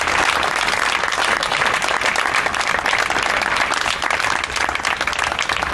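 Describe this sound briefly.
Audience applauding.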